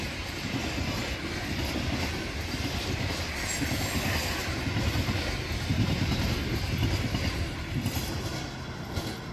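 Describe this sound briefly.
An EP20 electric locomotive and its passenger coaches pass close by at speed, the wheels clattering over the rail joints in a repeating rhythm.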